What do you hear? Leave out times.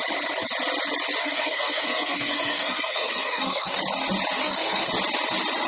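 Electric motor of a tennis ball collector running continuously, spinning the drum wheel that picks up the balls: a steady mechanical whine with several fixed high tones.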